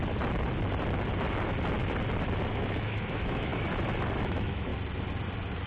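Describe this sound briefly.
Motorcycle engine running at track speed under heavy wind rush on the microphone.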